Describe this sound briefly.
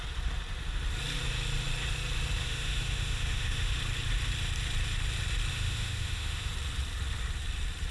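Suzuki GS500E's air-cooled parallel-twin engine running under way.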